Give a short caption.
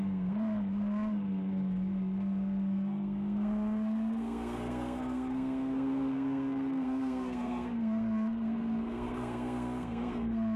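Honda DC2 Integra's built four-cylinder engine (B18C2 block with a B16A2 head and TODA cams) heard from inside the cabin, driven hard, its pitch rising under throttle and dropping sharply a few times as revs fall.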